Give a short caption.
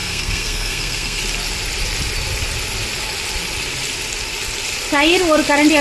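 Chopped tomatoes and onions frying in oil in an aluminium pot.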